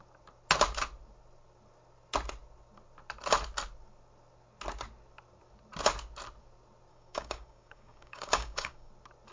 Sound effects > Objects / House appliances
A Rock Em' Sock Em' robot jaw being punched.